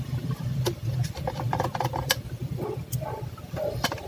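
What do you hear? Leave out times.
Small screwdriver turning out little screws from an Acer laptop's plastic case: irregular light clicks, taps and scratches of the metal tip and screws against the plastic.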